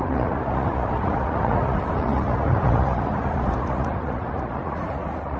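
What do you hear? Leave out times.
Road traffic on a highway.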